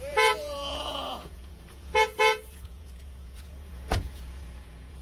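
Vehicle horn honking: one short toot, then two quick toots about two seconds in, over a steady low rumble. A sharp knock sounds near the end.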